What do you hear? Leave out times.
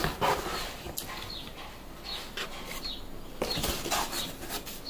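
Takeaway food packaging handled on a table: a cardboard pizza box and a polystyrene clamshell of fries shifted and opened, giving a run of irregular rustles and light knocks.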